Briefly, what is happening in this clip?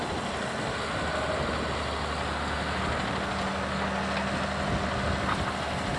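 John Deere 6170R tractor's six-cylinder diesel engine running steadily at a low 1500 rpm under the load of ploughing.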